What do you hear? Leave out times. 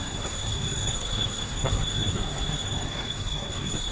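A steady high-pitched whine held on one pitch throughout, with faint scuffs and taps of footsteps on stone steps beneath it.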